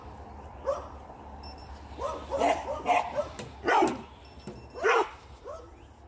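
A dog barking in short bouts: a couple of small yips, then a quick run of barks, with the two loudest barks about three and a half and four and a half seconds in.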